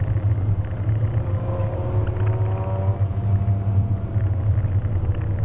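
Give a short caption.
A Mazda RX-8's two-rotor Renesis rotary engine heard from inside the cabin while driving.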